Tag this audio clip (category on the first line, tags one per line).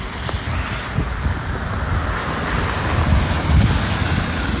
Sound effects > Vehicles
auto
car
city
field-recording
street
traffic